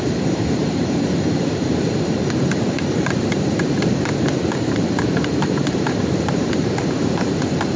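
A metal spoon clinking and scraping against an enamel camp mug while stirring a drink, in irregular light ticks from about two and a half seconds in until near the end. Under it runs a steady low rushing background.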